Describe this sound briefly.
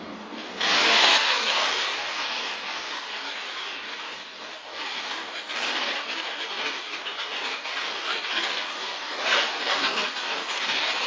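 Mine-train roller coaster cars running at speed along the track, wheels rattling and clattering.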